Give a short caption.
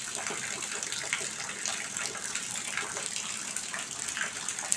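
Heavy rain falling steadily, with water dripping and running off the edge of a roof and pergola onto grass and a tiled veranda: a constant hiss of rain over a dense patter of drops.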